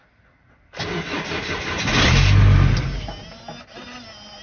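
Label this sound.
engine starter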